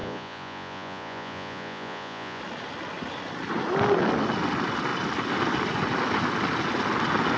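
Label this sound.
motorcycle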